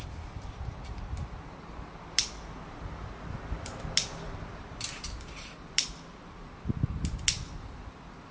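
Scattered sharp clicks and crackles of cardboard being torn and pushed into a small wood stove, about a dozen spread over the stretch, over a steady low rumble.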